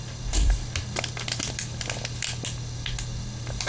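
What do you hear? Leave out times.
Hands handling plastic-bagged motherboard accessories, SATA cables and an I/O shield.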